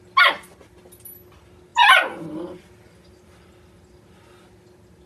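A dog barks twice, two short, sharp barks about a second and a half apart; the second is longer and trails off lower.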